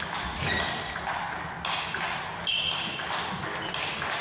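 Table tennis balls clicking and pinging off tables and bats, in an irregular run of sharp clicks, a few with a short high ring.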